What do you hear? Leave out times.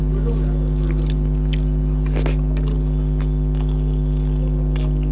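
Close-miked mouth sounds of a person chewing a meal of rice and fish curry eaten by hand: scattered small wet clicks and smacks over a steady low hum.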